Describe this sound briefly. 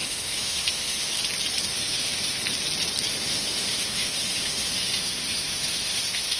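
Heavy rain pouring onto grass and a road: a dense, steady hiss.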